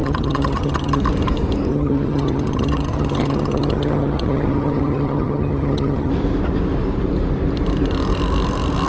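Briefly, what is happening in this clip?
Spinning reel's drag screaming as a hooked fish strips line off the spool, in repeated runs of rapid clicking, over wind rumble on the microphone. It is the sign that a fish has taken the bait and is running.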